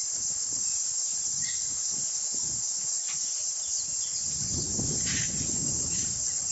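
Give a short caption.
A dense, steady, high-pitched chorus of insects, with a few faint bird chirps and some soft low rumbles, the longest of them late on.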